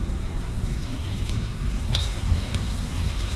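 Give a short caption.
Flour-dredged bluegill fillets frying in hot coconut oil in a stainless steel skillet.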